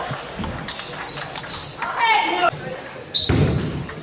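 Table tennis ball being struck back and forth in a rally, sharp clicks of ball on paddle and table in a large hall with voices around it. A louder, heavier thump comes near the end.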